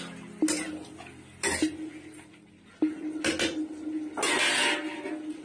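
Metal spatula knocking and scraping against a metal kadai while stirring thick mutton masala: a run of separate clanks, each followed by the pan ringing, with a longer scrape a little after four seconds in.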